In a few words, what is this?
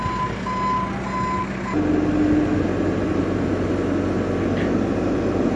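backhoe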